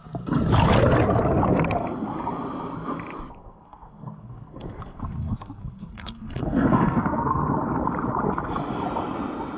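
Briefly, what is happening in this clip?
Scuba regulator exhaust bubbling underwater.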